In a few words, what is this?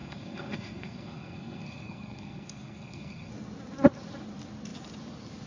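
ambience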